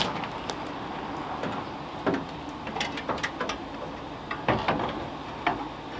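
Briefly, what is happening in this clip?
A radiator being worked down into the front end of a 1934 Ford.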